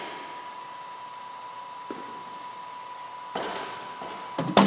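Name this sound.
cricket bat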